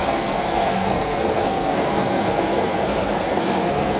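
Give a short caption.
Plastic strand pelletizer running, its rollers and cutter making a loud, steady whir with no let-up.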